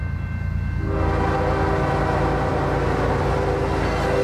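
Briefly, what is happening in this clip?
Diesel freight locomotive sounding its horn in several blasts for a level crossing.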